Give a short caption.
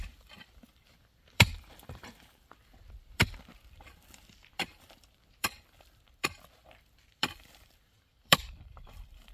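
Chopping.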